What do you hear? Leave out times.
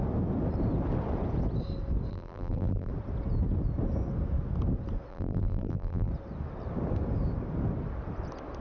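Airbus A320 jet engines on final approach and landing, mixed with heavy wind rumble on the microphone.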